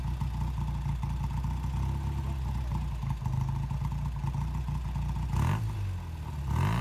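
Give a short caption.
BSA Gold Star's single-cylinder engine and exhaust idling steadily.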